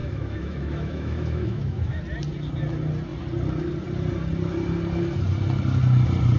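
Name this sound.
traffic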